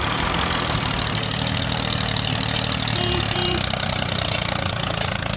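Tractor engine running steadily at a low, even speed.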